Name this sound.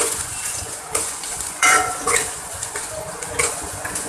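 stirring pan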